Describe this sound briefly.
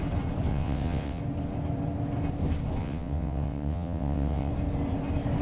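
Cabin noise inside a 2004 Eldorado EZ-Rider II transit bus at steady road speed: the drone of its Cummins ISB diesel engine mixed with tyre and road noise.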